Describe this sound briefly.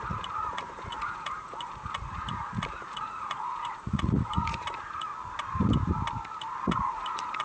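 A large flock of hooded cranes calling all at once: a steady, dense chorus of honking calls with no pause.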